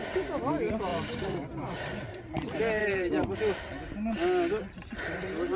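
People's voices talking, the words indistinct.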